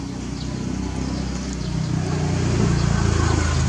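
Low engine rumble of a passing vehicle, swelling to its loudest near the end.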